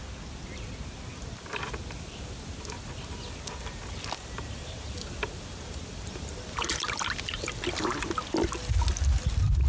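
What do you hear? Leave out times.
Light clicks of hands working a hook out of a catfish.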